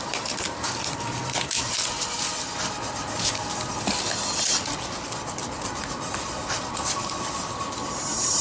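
Paper wrapping being torn and peeled off plastic toy-rifle parts by hand: irregular crinkling, rustling and sharp snaps, with the loudest snaps about two seconds in.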